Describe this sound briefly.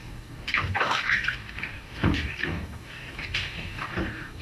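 Water splashing and sloshing in a small tub in a kitchen sink as a Silkie chicken is washed by hand, in irregular bursts.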